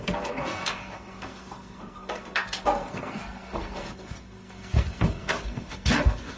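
Handling noise at an open dryer's heater housing: irregular clicks, knocks and light metal rattles of wire terminals and sheet metal, over a faint steady hum. The loudest thumps come about four and a half and six seconds in.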